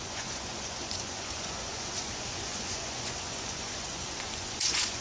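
Steady faint outdoor background hiss, with a short burst of sharp crackling clicks about four and a half seconds in.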